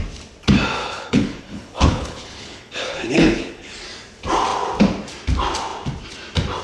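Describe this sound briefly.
A man breathing hard in rhythmic, voiced gasps and grunts during a bodyweight exercise, with thuds of hands and feet landing on a wooden floor.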